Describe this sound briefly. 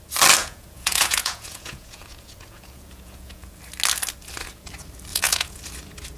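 Clay macarons being squeezed and torn apart by hand.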